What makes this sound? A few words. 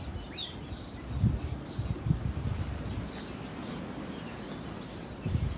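wind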